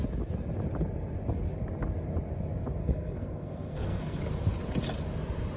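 Outdoor street ambience: a steady low rumble of wind buffeting the microphone and traffic, with a few faint ticks.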